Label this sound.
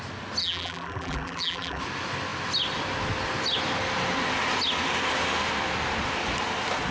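sparrow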